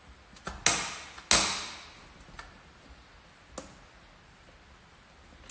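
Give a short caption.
Small clicks and taps of a screwdriver and the plastic and metal parts of a planter's radial bean meter being worked by hand.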